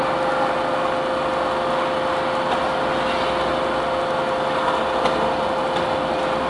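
Enerpat double-ram hydraulic metal baler running: a steady machine hum with one constant whine and a couple of faint clicks.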